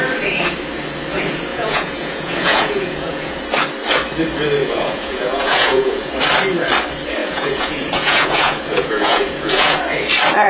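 Fork scraping and clicking against a plate as it stirs flour, breadcrumbs and seasoning together: irregular short scrapes, coming more often near the end.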